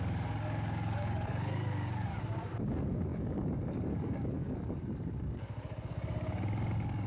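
Motorcycle engine running as the bike pulls away, its note rising. From about two and a half seconds in it gives way to a rougher, uneven rumble of riding, and the steady engine note comes back near the end.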